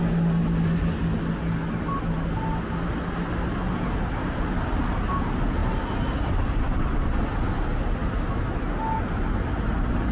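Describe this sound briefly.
City street traffic: a steady wash of passing cars.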